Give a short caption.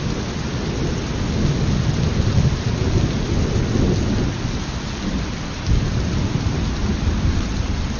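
Thunderstorm: steady rain hiss under rolling rumbles of thunder that swell and fade several times.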